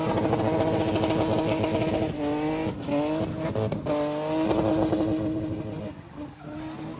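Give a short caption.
Drift car engine revving up and down over and over as the car slides, with tyres squealing and spinning.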